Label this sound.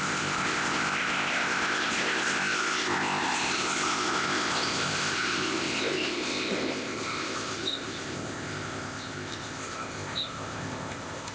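engine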